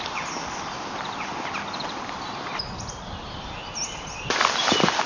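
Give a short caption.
Footsteps of a man walking in boots along a stone path and across grass, with small birds chirping. The background changes abruptly a few times as one shot gives way to the next.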